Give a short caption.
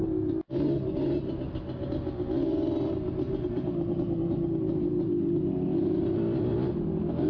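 Yamaha Banshee ATV's two-stroke twin engine running under way on a dirt road, its note mostly steady.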